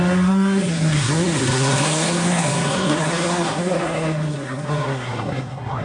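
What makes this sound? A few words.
race car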